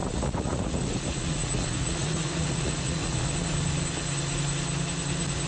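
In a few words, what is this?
drone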